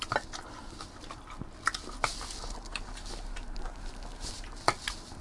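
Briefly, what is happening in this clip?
Two people chewing and biting mouthfuls of rice and mutton curry eaten by hand, with many small wet clicks and occasional crunches.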